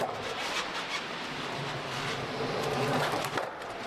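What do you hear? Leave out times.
Skateboard wheels rolling on a concrete floor.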